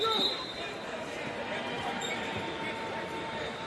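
Basketball bounced on a hardwood court in a large arena, over a steady murmur of crowd and voices, with a short high squeak near the start.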